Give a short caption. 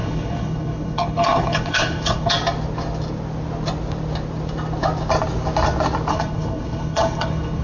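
Light metallic clicks and clinks of M6 countersunk bolts being fitted and turned with a hex bit socket into the underside of a metal motorcycle skid plate.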